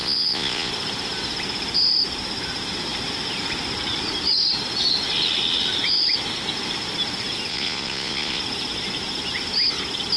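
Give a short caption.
Natural bush ambience of insects and birds.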